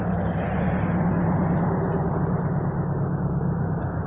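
Steady low engine hum, like a motor vehicle idling, with a brief click about two seconds in.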